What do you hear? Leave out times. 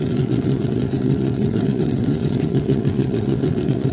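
Small boat's motor running steadily at low speed, a dense low drone with a rapid even pulse as the boat moves along.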